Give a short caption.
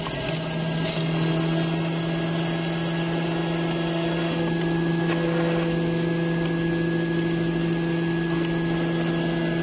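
Electric centrifugal juicer running.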